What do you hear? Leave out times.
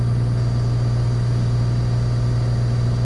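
Steady drone of a Cessna 182 Skylane's piston engine and propeller in flight during the climb to 4,500 feet, one low, even note with no change in pitch.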